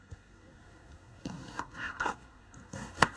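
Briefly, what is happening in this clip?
Kitchen knife chopping vegetables, onion among them, on a plastic cutting board.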